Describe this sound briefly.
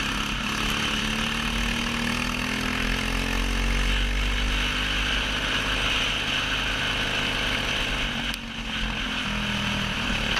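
Racing kart engine at full throttle in a race, its carburettor fitted with a restrictor slide. The note climbs in pitch along each straight and drops off into each corner, over and over.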